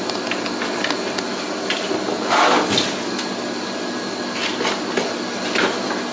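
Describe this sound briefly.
Ragdoll kittens scampering on a tile floor and batting against cardboard scratchers in plastic frames: light taps and scuffles.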